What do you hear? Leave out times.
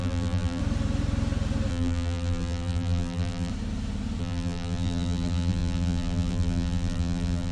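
Forklift engine running steadily.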